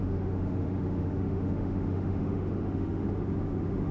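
Steady engine and road noise of a pickup truck heard from inside its cab while driving.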